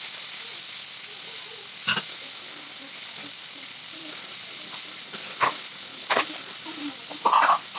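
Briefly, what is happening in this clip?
Tap water running into a stainless-steel sink while a saucepan is scrubbed and rinsed, with a steady hiss of water and a handful of sharp knocks and clatters of the pan and brush against the sink.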